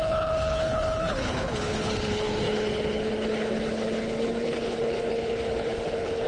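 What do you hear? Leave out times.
A radio-controlled model vehicle running.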